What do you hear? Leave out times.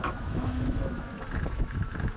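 Boat engine running at a steady idle, with wind buffeting the microphone and occasional knocks on deck.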